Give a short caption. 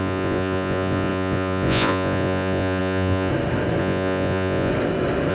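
Hardinge HLV-H toolroom lathe running with its carriage under power feed on the leadscrew, half nut engaged for threading and feeding back: a steady motor and gear hum.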